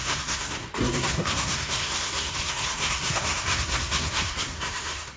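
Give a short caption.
Stiff flat bristle brush scrubbing green paint onto a stretched canvas in short repeated strokes, a steady scratchy rubbing.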